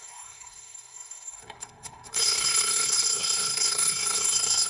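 Wind-up, hen-shaped mechanical kitchen timer going off: a few faint clicks, then its bell rings loudly and steadily from about two seconds in. The ring marks the end of the 20-minute bake.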